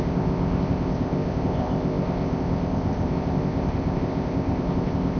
Berlin Wall of Sound, Teltowkanal Factory Noise 080909
Berlin, Germany